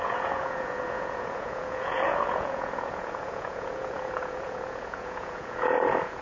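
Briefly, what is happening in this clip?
Quicksilver Sprint ultralight's engine running steadily at low throttle during landing and rollout on grass.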